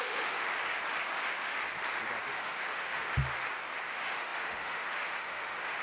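Audience applauding steadily, with a single low thump about halfway through.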